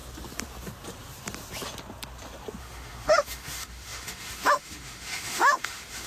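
A Labrador barking three times, short barks that slide down in pitch, starting about three seconds in and roughly a second apart, over a low steady hum.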